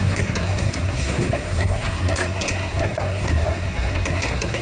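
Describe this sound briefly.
Ratchet wrench clicking in short irregular spells as a nut is turned at the scooter's rear wheel, with metallic tool clinks, over a steady low hum.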